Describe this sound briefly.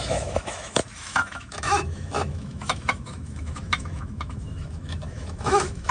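Irregular metallic clicks and short ringing clinks of bolts and hand tools as engine-mount bracket bolts are threaded by hand, over a low steady hum.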